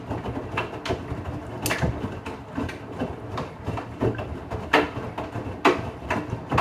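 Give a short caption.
Bosch Serie 8 front-loading washing machine in the wash phase.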